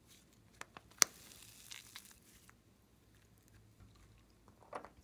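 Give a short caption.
Pale green fluffy slime squeezed and stretched by hand, with a soft crackling of small air bubbles popping and a few sharp clicks.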